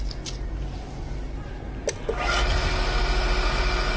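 A click about two seconds in as a water pump motor is switched on through a Jepro water level controller's starter, then the motor runs with a steady whine of several tones. It cuts off with a click as the controller's red stop button is pressed.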